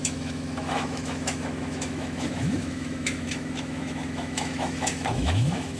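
Engine of a concrete pump running steadily while concrete is pumped through the pipeline, with scattered clicks and knocks. The engine revs up briefly about two-thirds of the way through.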